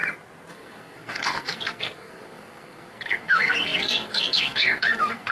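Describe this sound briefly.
Budgerigar chirping and chattering in short, irregular bursts.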